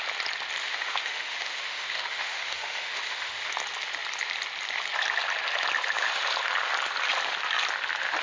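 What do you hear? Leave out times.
Bacon frying in a pan.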